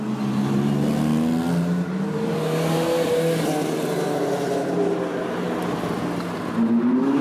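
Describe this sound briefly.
Ferrari sports cars, among them an F355, an Enzo and a 458 Italia, driving past one after another, their engines revving up and easing off as they pull away.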